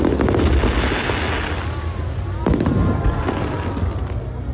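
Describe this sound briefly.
Aerial fireworks bursting overhead: irregular sharp bangs.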